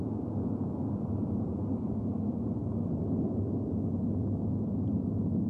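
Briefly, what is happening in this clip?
Steady low rumbling drone, an even noise with no distinct knocks or steps.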